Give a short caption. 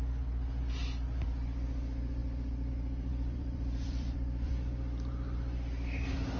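Subaru Crosstrek's flat-four engine idling, a steady low hum heard inside the cabin.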